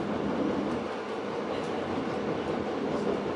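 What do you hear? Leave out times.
Berlin U-Bahn train running through a tunnel, heard from inside the passenger car: a steady rumble of wheels on rails with faint clicks.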